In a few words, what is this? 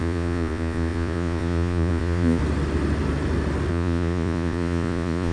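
diesel engine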